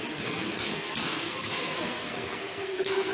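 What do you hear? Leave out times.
Judo sparring on a foam mat: about seven sharp, irregular slaps and thuds from bare feet stepping and gi jackets being gripped and yanked, over a steady gym hiss.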